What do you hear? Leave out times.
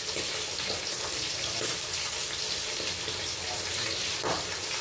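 Pieces of milkfish (bangus) frying in a pan: a steady sizzling hiss with scattered crackles and pops.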